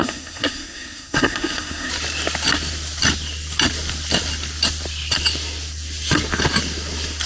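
Pickaxe chopping into packed dirt and gravel, loosening soil for a trail step: short strikes at about two a second, the loudest about six and a half seconds in.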